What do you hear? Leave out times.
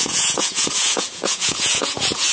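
Ragi (finger millet) grain rustling and pattering on a woven bamboo winnowing tray as it is shaken and tossed by hand, in a quick, even rhythm of soft strikes.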